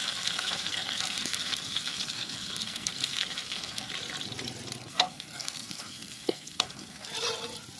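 Fish pieces sizzling in hot oil in a large metal wok, the sizzle easing off in the second half. A metal ladle and slotted skimmer clink against the pan a few times.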